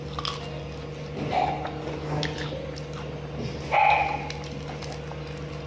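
Fried chicken drumstick being pulled apart by hand, with a few brief soft crackles from the crispy coating over a steady low hum. About four seconds in comes one short, louder voice-like sound.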